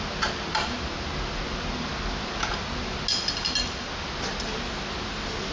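Small metal clicks and clinks from handling steel hydraulic hard lines and fittings: a few sharp clicks, then a quick run of four ringing metallic clinks about three seconds in. A shop fan hisses steadily underneath.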